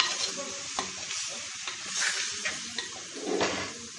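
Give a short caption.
Raw chicken pieces sizzling in hot masala in a clay pot as a metal spoon stirs them, with several scrapes and knocks of the spoon against the pot.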